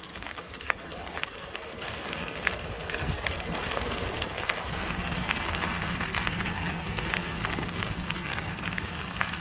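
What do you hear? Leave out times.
Bicycle tyres rolling over an unpaved forest path.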